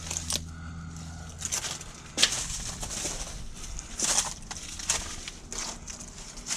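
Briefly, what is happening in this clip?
Irregular crunching and crackling footsteps over dry debris.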